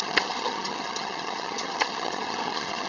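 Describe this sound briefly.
Small hail falling on a flower box of soil.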